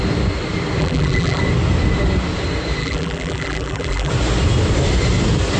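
ICF passenger coach running along the track: a steady low rumble of wheels on rails, with a sharp click near the end.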